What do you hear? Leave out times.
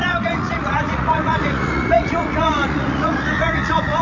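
Speech: a man's voice, a magician's patter during a card trick, over steady outdoor background noise.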